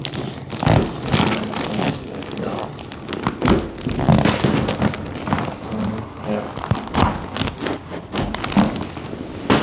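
Rustling and crinkling of a paper headrest cover and clothing as a chiropractor's hands work over a patient's back and neck. A few sharp cracks cut through it, the loudest about seven seconds in.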